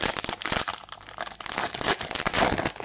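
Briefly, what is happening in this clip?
Foil wrapper of a 2020 Panini Prizm football card pack being torn open and crinkled: a few light clicks and rustles.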